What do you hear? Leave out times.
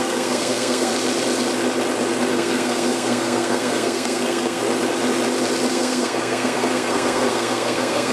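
Bench belt sander running steadily under its motor, with a workpiece pressed against the abrasive belt in passes that brighten the sound at intervals.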